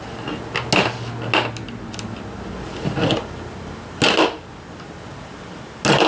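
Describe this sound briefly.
Irregular small clicks and taps of a screwdriver and fingers working plastic gears on the thin metal chassis plate of a JVC GR-SMX740 camcorder's tape mechanism, some clicks coming in quick clusters.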